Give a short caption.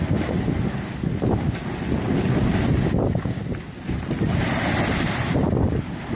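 Wind buffeting the microphone over water rushing and splashing along the hull of a sailboat heeled under sail.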